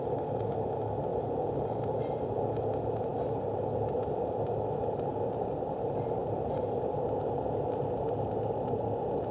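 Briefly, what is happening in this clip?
Stick-welding arc of a 309L stainless electrode burning along a fillet joint between stainless and carbon steel plate: a steady, unbroken crackle as the bead is laid.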